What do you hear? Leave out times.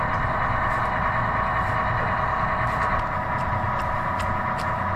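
Steady hum of workshop machinery with faint light ticks.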